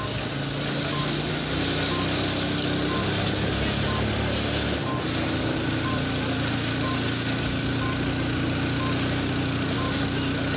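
Motor vehicle engines running with a low, steady hum, and a reversing alarm beeping about once a second.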